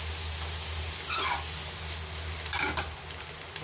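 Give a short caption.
Food sizzling steadily in a frying pan. Two short falling squeaks.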